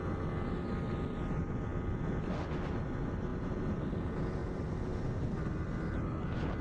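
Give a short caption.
Yamaha R15 V3's single-cylinder engine running hard and steady at high revs in sixth gear near its top speed, with wind rushing over the microphone.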